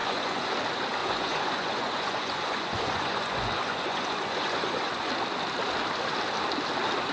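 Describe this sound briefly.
Steady rush of shallow water flowing over a rocky streambed.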